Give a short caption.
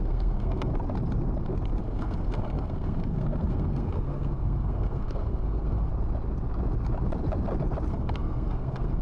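Truck engine running under way, with clattering cab rattles over a steady drone.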